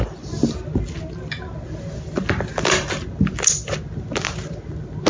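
Slime being pressed and folded by hand on a tabletop, giving a series of irregular sticky clicks and pops, the loudest ones coming from about two seconds in.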